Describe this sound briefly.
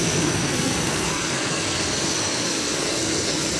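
Overhead crane travelling along its runway: a loud, steady rumble of drive motors and wheels with a thin high whine.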